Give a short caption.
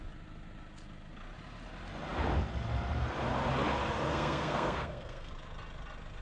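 Four-wheel-drive ute engine working under load as it climbs through deep, cross-axled ruts, rising in several surges of revs, with the tyres scrabbling in the dirt during the longest surge.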